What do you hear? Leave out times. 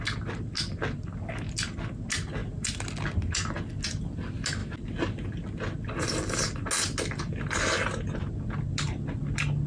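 Someone biting and chewing crisp toast topped with green beans, bell pepper and a fried egg.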